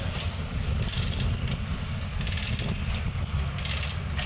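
Steam-powered sawmill running: a steady low mechanical rumble, with short hissing bursts about once a second.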